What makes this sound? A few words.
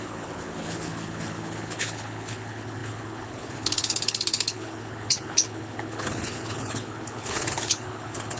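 lovebird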